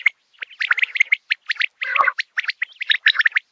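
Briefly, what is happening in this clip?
Quail calling: short, high, clipped notes repeated in quick series. At times several calls overlap in dense runs.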